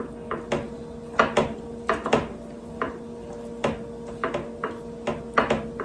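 Scattered light taps and clicks, two or three a second at uneven intervals, as hands handle a floured fish fillet on a plate, over a faint steady hum.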